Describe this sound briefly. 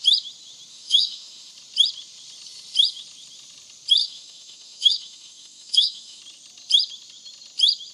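Plum-headed parakeet calling while perched.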